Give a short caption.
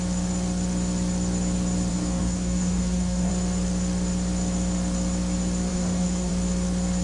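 Steady low electrical mains hum with faint higher overtones, unchanging throughout, with no other sound.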